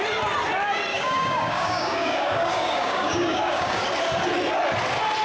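Basketball game sounds in a crowded gym: a ball bouncing on the hardwood court amid the continuous voices and shouts of the crowd.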